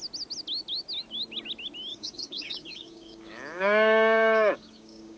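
Rapid high chirping birdsong, then, about three and a half seconds in, a single loud cow moo lasting about a second, rising in pitch at the start and then held. A faint steady low hum runs underneath.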